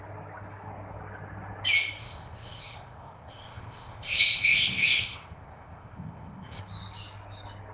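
Masked lovebird chicks giving short, hissing begging calls while being spoon-fed formula: several separate bursts, with a longer, louder run about halfway through.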